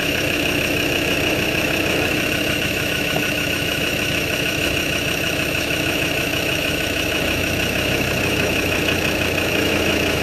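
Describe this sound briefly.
Land Rover engine ticking over at a steady idle while the vehicle crawls slowly, with a constant high-pitched whine alongside.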